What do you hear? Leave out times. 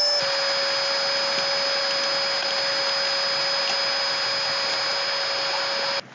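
Cordless electric air pump deflating an air mattress.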